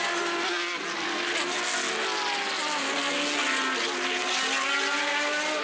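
Several open-wheel racing cars (ex-Formula 1 and similar single-seaters) passing at speed, their high-revving engines overlapping. Each engine note rises and falls in pitch.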